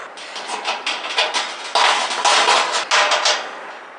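Stainless-steel camping stove oven being handled: about six light metal clinks and rattles of its parts, each with a short ring, the loudest about two seconds in.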